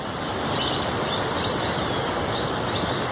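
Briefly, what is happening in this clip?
Small birds chirping and calling on and off over a steady background hiss of open woodland, with a few faint clicks.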